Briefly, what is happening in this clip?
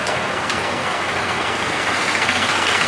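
Street traffic noise: motor vehicle engines running steadily.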